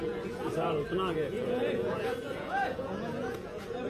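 Several people talking at once in loose, overlapping chatter, no single voice carrying clear words.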